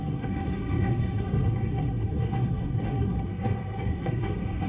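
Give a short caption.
Railroad gondola cars rolling slowly past, their wheels making a steady rumble and clacking over the rail joints.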